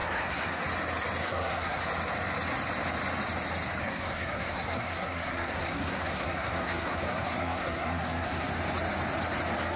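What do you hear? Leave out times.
Yanmar AW70GV crawler combine harvester running while cutting rice: a steady diesel engine drone mixed with the noise of its threshing machinery, slowly growing louder as the harvester comes closer.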